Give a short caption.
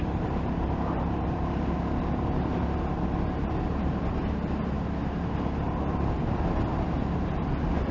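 Motorcycle engine running steadily at cruising speed, under a constant rush of wind and road noise.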